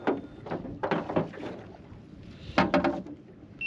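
Men's short excited shouts and laughter in several quick bursts, the loudest near three seconds in.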